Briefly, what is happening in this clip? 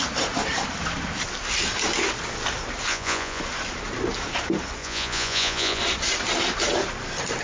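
Kitchen knife sawing and slicing through a raw lamb joint, the blade rubbing and scraping along the meat and bone in short irregular strokes, with a few sharp knocks.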